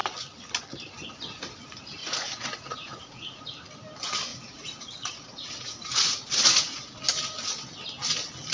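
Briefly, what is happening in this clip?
Branches and leaves rustling and scraping in irregular bursts as a man in rubber boots climbs a tree.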